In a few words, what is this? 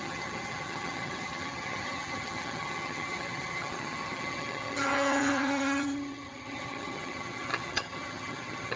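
wood shaper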